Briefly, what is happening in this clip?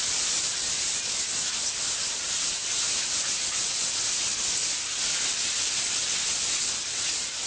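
Fine 1200-grit sandpaper rubbed by hand across the dried painted top of a wooden table, a faint high hiss in quick back-and-forth strokes: light sanding of the dry coat to smooth it before the next one.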